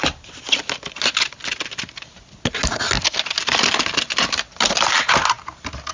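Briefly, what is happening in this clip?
A VHS cassette being slid out of its cardboard sleeve and handled.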